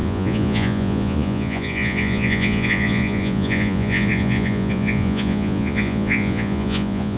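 Thin stream of water from a gooseneck kettle pouring onto coffee grounds in a Chemex paper filter: a faint trickle with fine crackling, starting about one and a half seconds in and stopping about a second before the end.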